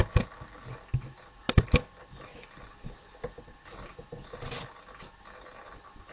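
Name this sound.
computer keyboard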